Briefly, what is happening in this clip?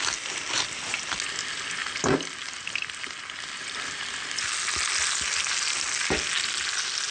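Food sizzling steadily in a frying pan.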